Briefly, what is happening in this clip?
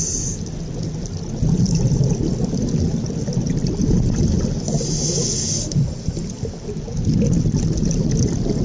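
Underwater scuba breathing.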